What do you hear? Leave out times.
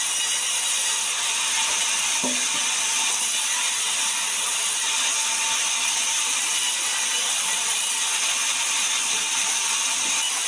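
Sawmill band saw running and ripping logs lengthwise into planks: a loud, steady sound with a few faint knocks from the logs and table.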